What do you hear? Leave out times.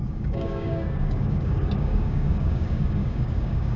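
Diesel locomotive air horn sounding a series of separate blasts for a grade crossing.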